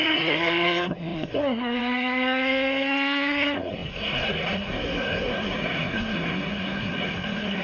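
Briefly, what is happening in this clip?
Audi S4 engine through a custom Borla exhaust, pulling hard under boost.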